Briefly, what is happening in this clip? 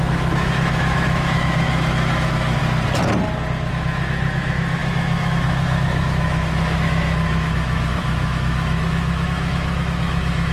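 Nissan FJ20ET turbocharged 2.0-litre inline-four engine of a DR30 Skyline RS Turbo idling steadily.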